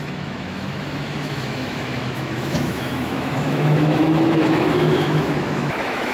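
Street traffic: a motor vehicle's engine hum that grows louder as it passes, loudest about four to five seconds in, then drops away near the end.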